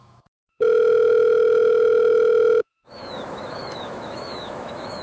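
Telephone ringback tone: one steady ring about two seconds long, heard on the caller's end of a call that goes unanswered. Then quieter outdoor ambience with a bird's short falling chirps repeating.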